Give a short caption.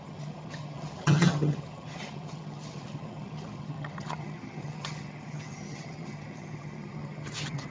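Several sharp knocks and taps on a wooden table top over a steady low workshop hum.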